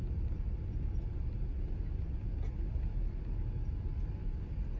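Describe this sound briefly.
Steady low rumble inside the cabin of a Boeing 787 Dreamliner as the airliner rolls along the runway.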